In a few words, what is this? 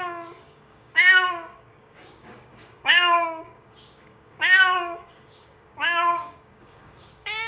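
cat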